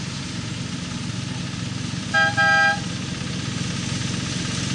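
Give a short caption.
Miniature railway diesel locomotive approaching with its passenger train, its engine running steadily and growing louder as it nears.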